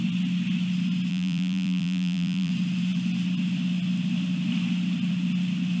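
A steady low hum, even and unchanging, with a fainter steady high-pitched hiss above it.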